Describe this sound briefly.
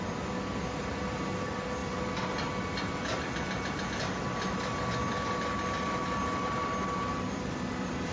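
Horizontal hydraulic baler running.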